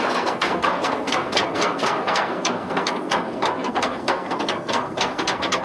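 Goliath roller coaster train climbing its chain lift hill, the anti-rollback ratchet clacking in a rapid, even rhythm.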